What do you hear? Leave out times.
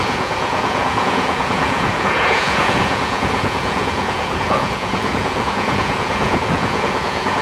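Indian Railways passenger express train running, heard from an open coach doorway: wheels clattering steadily over the rail joints under the rumble of the moving coaches.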